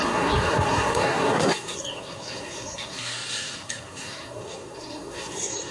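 A car door shuts with one loud thump about one and a half seconds in, and the outdoor noise cuts off with it. Birds chirp faintly after it.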